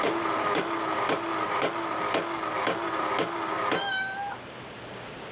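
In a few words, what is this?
coin bank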